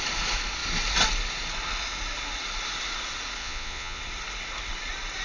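Whitewater rapids rushing steadily around an inflatable raft, with one sharp hit about half a second in.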